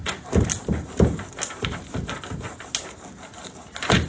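A small applicator stick rubbing and pressing a rub-on transfer's plastic carrier sheet onto a painted wooden dresser drawer: quick scratchy rubbing strokes with a few low knocks, three of them close together about half a second in and one more near the end.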